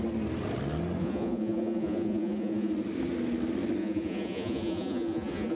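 Eagle Mk 1's 3-litre Weslake V12 racing engine running at low revs as the car rolls by slowly, its pitch rising and falling with repeated throttle blips.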